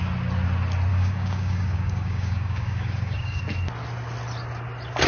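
An engine idling with a low, steady hum. Near the end it gives way abruptly to a much louder, busier sound.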